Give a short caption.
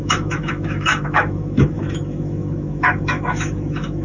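Scattered light clicks and knocks from wooden table parts and their fittings being handled during assembly.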